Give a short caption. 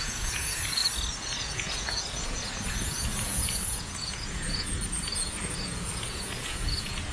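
Insects chirping in a steady, regular rhythm, with a higher insect buzz that comes and goes, over a low outdoor rumble.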